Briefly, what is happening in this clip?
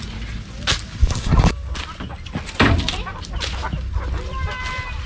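Chickens clucking.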